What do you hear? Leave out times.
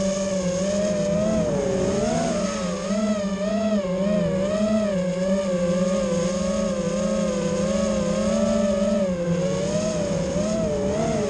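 The electric motors and propellers of an FPV quadcopter whining in flight, the pitch wavering up and down continually with the throttle.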